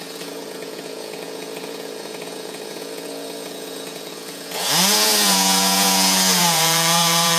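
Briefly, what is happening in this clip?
Chainsaw cutting through a maple trunk at full throttle, its pitch sagging slightly at moments as it loads in the wood.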